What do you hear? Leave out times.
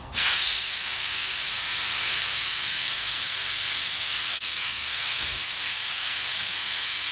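Plasma cutter cutting through the steel wall of a 55-gallon drum: a loud, steady hiss that starts abruptly. It stops and restarts sharply several times.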